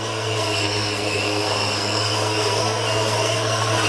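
Einhell GE-CM 18/30 Li cordless lawn mower running while cutting grass: its brushless electric motor and spinning blade make a steady hum with a faint high whine, not shrill and not very loud. The sound grows a little louder as the mower comes closer.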